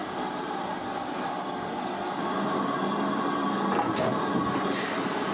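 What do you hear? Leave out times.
GWR 4200 class 2-8-0 tank locomotive 4277 hissing steam and working at the platform.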